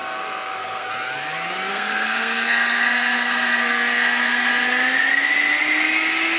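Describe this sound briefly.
3D-printed electric supercharger spinning up on its electric motor.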